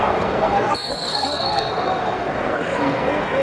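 Loud arena crowd at a wrestling match, many voices yelling and cheering at once. About a second in, a short high whistle sounds.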